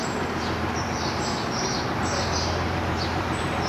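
Small birds chirping in quick repeated bursts over a steady low hum of street background.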